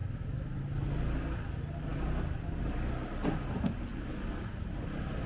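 Motorcycle engine running as the bike pulls away from a stop and rides along the street, its sound rising a little about half a second in.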